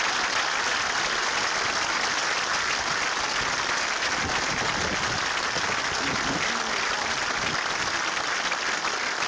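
Large crowd applauding steadily, a dense unbroken clapping.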